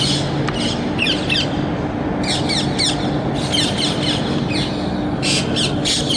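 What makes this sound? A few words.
parrot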